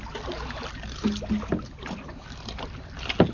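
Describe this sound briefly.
Small fishing boat at sea: irregular knocks and thumps over a steady low rumble of water and wind on the microphone.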